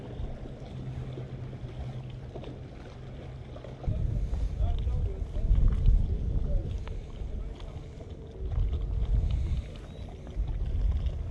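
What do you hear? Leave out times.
Wind buffeting the microphone in irregular gusts, over a faint steady hum.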